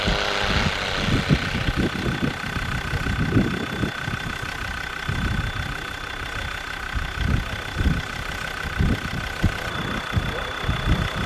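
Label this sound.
diesel engine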